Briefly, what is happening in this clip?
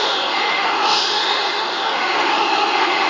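Working noises of a radio-controlled model crane: electric motors whining up and down in pitch as the load is hoisted and slewed, over a steady mechanical drone.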